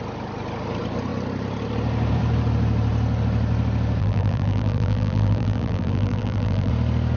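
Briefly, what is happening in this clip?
Diesel engine of a loaded xe cày farm tractor-truck running.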